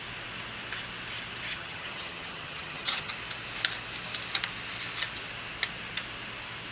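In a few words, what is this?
paper handling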